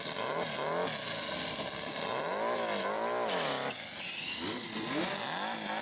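Turbocharged air-cooled VW Beetle drag-race engine revved up and back down three times in quick throttle blips, its pitch rising and falling with each.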